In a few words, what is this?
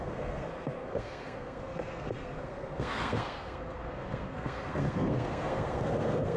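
skateboard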